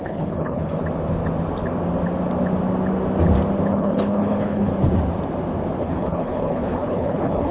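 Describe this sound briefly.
Steady road and drivetrain drone inside a 2023 Nissan X-Trail's cabin at highway speed.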